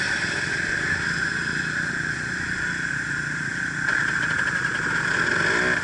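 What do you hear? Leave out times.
Small 50cc scooter engine running under throttle with a steady whine, its pitch wavering up and down as it is revved over the rough track.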